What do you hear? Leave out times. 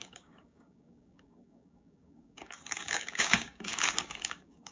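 Plastic food packaging (a green curry kit pouch) crinkling as it is handled and turned over.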